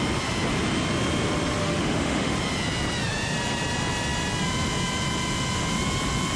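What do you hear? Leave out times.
iFlight Protek 35 FPV drone's brushless motors and propellers whining over a steady rush of prop noise.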